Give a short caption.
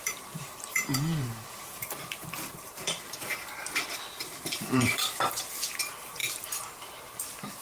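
Knives and forks clicking and scraping on plates as steak is cut and eaten, in a scattering of short, sharp clicks.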